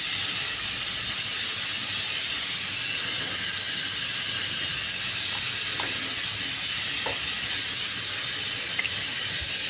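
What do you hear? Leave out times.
Steady high hiss, with a few faint taps and soft knocks as raw chicken pieces are handled and laid on a metal baking tray.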